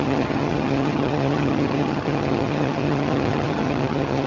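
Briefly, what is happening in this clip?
Steady rumble of a vehicle driving, engine and tyre noise running evenly with a low hum and no sharp events.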